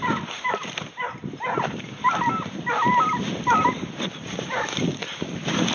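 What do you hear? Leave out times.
Pack of scent hounds baying in a string of short calls while working the trail of a sounder of wild boar.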